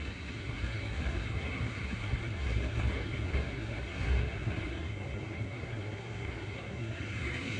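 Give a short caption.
Snowmobile engine pulling away from low speed with its pitch climbing.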